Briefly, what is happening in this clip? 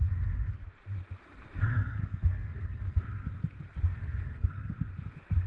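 Stream water rushing and gurgling as picked up by a camera held underwater, with knocks and scrapes from handling among the rocks.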